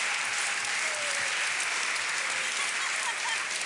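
Studio audience applauding steadily, with faint voices mixed in.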